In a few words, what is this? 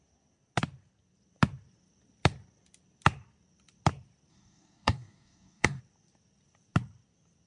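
tool strikes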